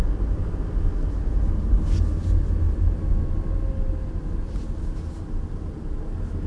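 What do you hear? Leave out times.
Mercedes C 200 d estate on the move: a steady low rumble of its four-cylinder diesel engine and tyres, with a faint engine tone that rises and falls as the revs change. A few faint ticks come through now and then.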